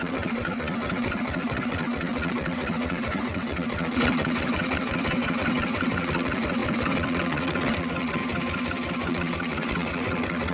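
Small fishing boat's engine running steadily at idle, a rapid even chugging.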